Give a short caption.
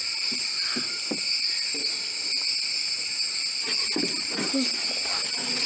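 Steady chorus of rainforest insects, several high shrill tones held without a break, with scattered soft knocks and splashes of a wooden paddle against the canoe and water.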